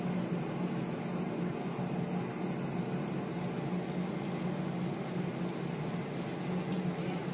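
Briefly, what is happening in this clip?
Steady, unbroken drone of a ship's engine, a constant low hum under an even rushing hiss.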